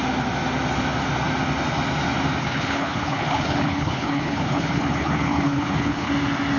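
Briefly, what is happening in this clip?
Claas forage harvester and tractor engines running steadily under load while the harvester chops maize. It is a continuous machine drone with a strong, even hum that dips slightly in pitch and recovers.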